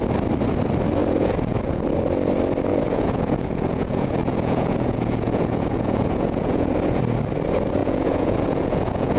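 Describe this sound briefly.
Off-road dirt bike engine heard on board through a helmet camera, running hard with the revs rising and falling as the rider works the throttle and gears.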